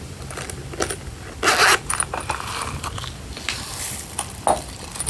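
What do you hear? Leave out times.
Sequins, glitter and small plastic trinkets being shaken out of silicone coin purses onto slime in glass trays: scattered light clicks and rustling.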